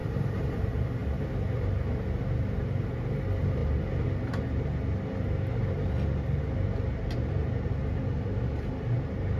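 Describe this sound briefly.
Chicken pieces boiling in a pan of water on a gas burner, with a steady low bubbling rumble.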